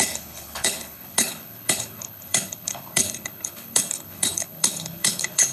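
Hammer tapping on metal: about a dozen sharp, ringing metallic taps at roughly two a second, in the course of a manual gearbox rebuild.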